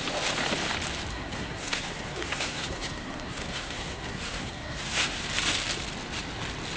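Shopping bags and packaging rustling and crinkling as goods are handled and lifted out of a car's boot, with a few louder crackles about one and a half seconds in and again around four and a half to five and a half seconds in.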